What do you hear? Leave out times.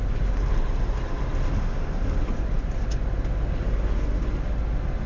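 Steady engine and road rumble inside the cab of a large truck driving on an expressway, deep and even, with a few faint ticks.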